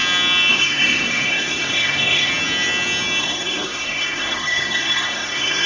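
Thickness planer running with a hardwood board feeding through, planing it down to near its final thickness. The cutterhead gives a loud, high, steady whine.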